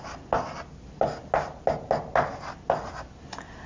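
Chalk writing on a blackboard: a string of short, sharp taps and scrapes as the chalk strikes and drags across the board, about eight strokes spread irregularly over the first three seconds, thinning out near the end.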